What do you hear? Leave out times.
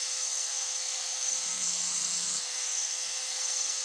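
Small electric angle grinder running with a steady high whine and a hissing grind as its disc works a knife.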